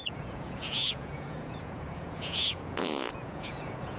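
Two short sniffs about a second and a half apart: a person smelling a found cigarette to check it for marijuana. A brief low buzzy sound from the mouth follows. A songbird's rapid, repeated chirping is heard at the very start.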